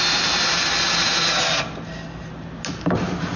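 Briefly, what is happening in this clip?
Ryobi cordless drill driving 2.5-inch screws into a cedar 2x4 joint.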